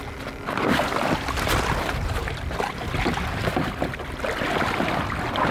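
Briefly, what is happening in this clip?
Water splashing and sloshing as a waterproof fish landing mat is dipped over the side of a boat to wet it, with the mat's plastic-coated fabric crinkling in irregular small crackles, over a low wind rumble.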